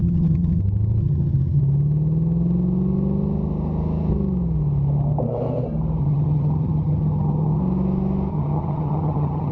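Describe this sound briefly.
Lexus IS-F's 5.0-litre naturally aspirated V8 heard right at its stacked twin tailpipes while driving.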